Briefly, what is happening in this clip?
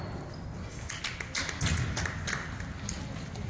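Basketball players' sneakers thudding and squeaking on a hardwood gym floor as they run, with scattered knocks of the ball bouncing, in a large echoing gym.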